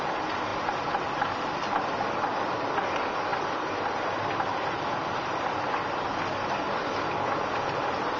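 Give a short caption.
A traditional olive mill's machinery running steadily as olives pour off the elevator chute into the stone-millstone basin, a dense rattle of many small impacts.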